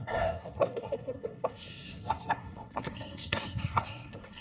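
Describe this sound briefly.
Bangkok gamefowl clucking and squawking.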